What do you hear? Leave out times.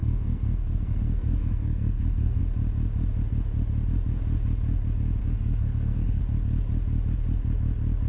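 Kawasaki ZRX1100's inline-four engine running steadily at speed.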